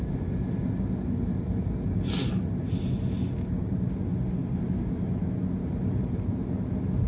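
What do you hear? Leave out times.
Car interior while driving: steady low engine and road rumble.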